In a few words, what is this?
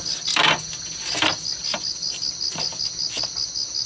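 insects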